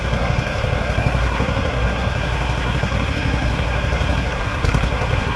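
Engine of an Exmark Vantage 48-inch stand-on mower running steadily with an even low pulsing, as its drive tire is driven over a freshly burnt tire plug to press the melted plug into the hole.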